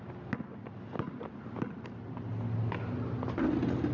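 Basketball dribbled on a concrete driveway: five sharp bounces, at first about one every half second, the last coming after a longer gap.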